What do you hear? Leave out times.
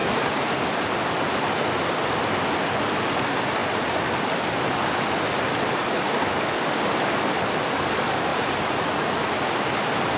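Fast-flowing river rushing steadily around waders in white water, an even, unbroken rush of water.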